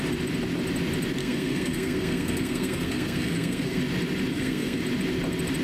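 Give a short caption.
Cabin noise of a Boeing 787-8 airliner taxiing: its GEnx turbofan engines at idle give a steady low rumble and hum.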